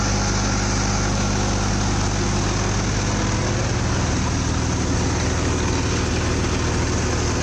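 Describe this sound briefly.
Swaraj 963 FE tractor's diesel engine running steadily under load, driving a multicrop thresher through its PTO.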